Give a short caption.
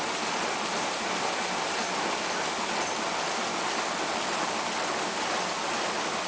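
Multi-former wire and strip forming machine running, its vibratory bowl feeder churning a mass of small metal parts in a dense, steady rattling hiss.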